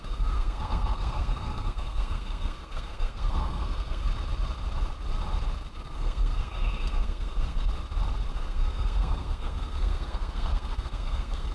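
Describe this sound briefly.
Motorboat engines running as boats pass through the channel, a steady drone under a gusty low rumble of wind on the microphone.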